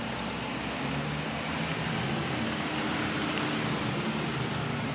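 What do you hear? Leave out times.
Jeep Gladiator's engine running as the truck reverses slowly through door-deep muddy water.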